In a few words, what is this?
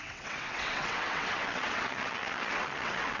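applause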